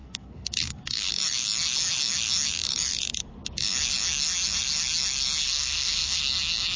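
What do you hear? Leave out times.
Fly reel's click-and-pawl ratchet buzzing rapidly as the spool turns while a hooked bluegill is reeled in. There are two long runs.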